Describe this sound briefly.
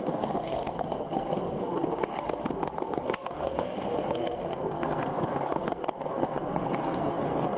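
Skateboard wheels rolling on hard, smooth ground, broken by sharp clacks of the board popping and landing.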